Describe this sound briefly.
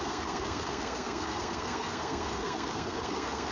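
Shallow stream rushing over rocks in a small rapid, a steady, loud wash of water.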